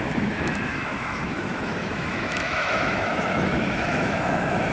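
Boeing 737-800's CFM56-7B jet engines running at low taxi power: a steady rumble with a steady whine on top.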